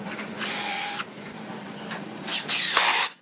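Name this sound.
drill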